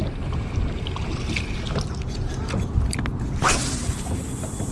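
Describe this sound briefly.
Open-water ambience in a small fishing boat: a steady low rumble of wind and water.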